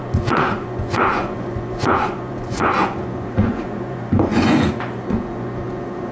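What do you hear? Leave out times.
Chef's knife slicing peeled garlic cloves on a wooden cutting board.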